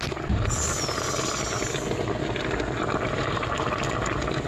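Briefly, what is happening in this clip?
Steady hiss and crackle of boiling water and steam in a steamer pot cooking asparagus.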